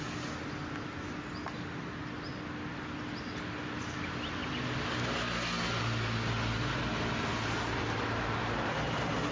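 Engine noise with a low rumble swells up about four and a half seconds in and then runs on steadily, over a steady low hum.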